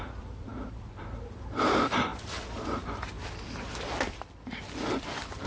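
A person breathing hard, with two sharp breaths, about two seconds in and near the end, and a single sharp click a little past four seconds in.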